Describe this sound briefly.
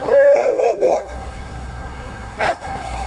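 Rottweiler whining and yipping at a cat it cannot reach.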